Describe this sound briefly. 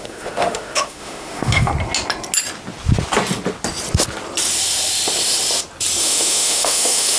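Aerosol spray can hissing in long steady bursts.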